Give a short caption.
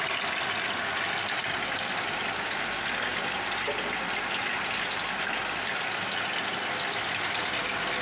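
Whole tilapia frying in hot oil in a wok.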